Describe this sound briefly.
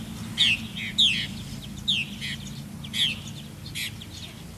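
Birds calling without a break: a dense chatter of short, high, downward-sliding calls, many close together, with a faint steady low hum underneath.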